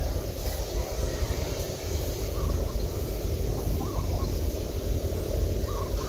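Rural outdoor ambience: a steady low rumble with faint bird calls, likely farmyard fowl, chirping a few times. A sharp click comes at the very end.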